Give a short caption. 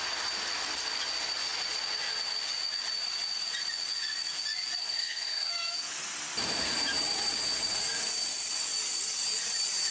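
Retro train passing along a station platform, a diesel locomotive hauling a steam locomotive that is out of steam: a steady high squeal from the wheels over the rumble of the rolling train.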